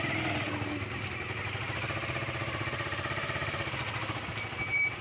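Motorcycle engine running steadily while riding through rain, under a steady hiss of rain and wet road. A short high tone sounds about four and a half seconds in.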